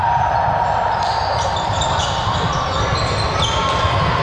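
Indoor court ambience during a recreational volleyball game: a steady low rumble of the hall with faint, thin high squeaks.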